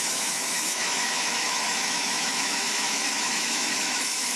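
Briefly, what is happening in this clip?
Sawmill band saw running steadily and cutting a log lengthwise: a loud, constant machine noise with a few steady high tones over a hiss.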